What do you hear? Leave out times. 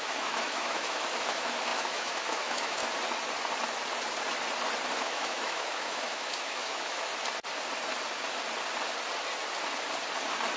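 Steady rain falling, an even, dense hiss of drops.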